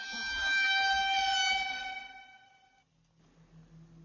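A loud, sustained horn-like tone made of several pitches at once, held steady for about three seconds and then cutting off.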